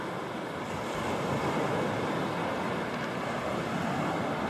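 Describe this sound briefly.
Surf washing onto a sandy beach: a steady rush of breaking waves that swells and eases.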